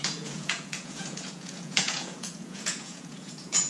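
Irregular light clicks and taps, about two or three a second, of metal tension springs being hooked from the screen fabric into the projector-screen frame.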